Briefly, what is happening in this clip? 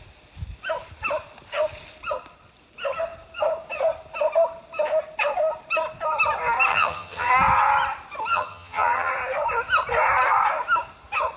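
Rabbit-hunting hounds baying on a rabbit's trail: a rapid string of short barks mixed with longer bawls, several voices overlapping at times.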